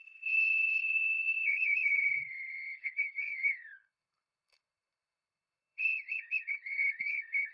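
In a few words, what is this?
whistle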